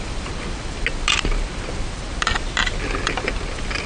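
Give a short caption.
Telephone cross-connect wire being handled on a plastic BIX punch-down block: scattered light clicks and ticks.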